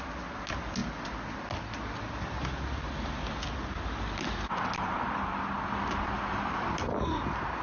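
Outdoor street ambience with a steady traffic hum, broken by a few sharp slaps and thuds from a freerunner's hands and feet striking stone walls and pavement during parkour vaults and landings. There is a louder rush of noise near the end.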